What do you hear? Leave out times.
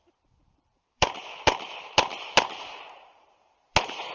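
Handgun fired at steel plate targets: a couple of faint clicks.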